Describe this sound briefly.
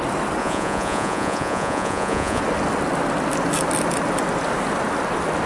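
Steady noise of a fishing boat on the water, a continuous even wash and hum with no change in level, with a few faint ticks.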